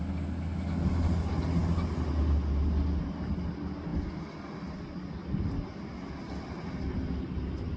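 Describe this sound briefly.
Automated side-loading garbage trucks working the curb.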